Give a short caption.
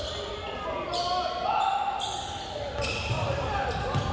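Live basketball game in a large, echoing gym: voices call out on and off over the ball bouncing on the hardwood court.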